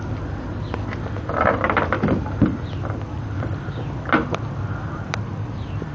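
Shih tzu puppy mouthing and licking an ice cube on wooden decking: scattered small clicks and scrapes, a cluster of them a little over a second in, then two sharp clicks about a second apart.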